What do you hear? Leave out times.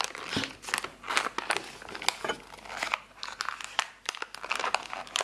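A cornstarch box's white inner bag crinkling as it is pulled out and handled.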